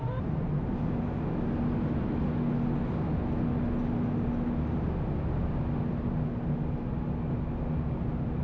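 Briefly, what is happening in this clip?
Loaded shopping cart rolling over a concrete warehouse floor: a steady rumble with a low hum under it.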